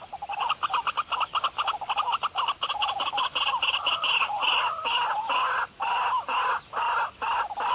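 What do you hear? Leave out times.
Pheasant clucking calls repeated rapidly in two long runs.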